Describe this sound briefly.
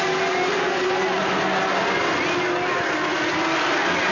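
Several Mod Lite dirt-track race cars' engines running together at low speed, a steady drone of overlapping engine notes whose pitches waver slightly as individual cars ease on and off the throttle.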